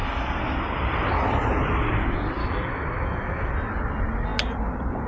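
Steady rushing wind and tyre rumble from riding a PWR Roam electric scooter at speed, buffeting the handlebar-mounted camera's microphone. A single sharp click comes about four and a half seconds in.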